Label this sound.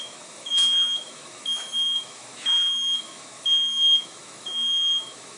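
timer alarm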